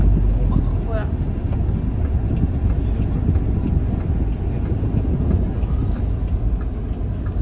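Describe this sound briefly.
Engine and road noise heard inside the cab of a Mazda Bongo van driving slowly.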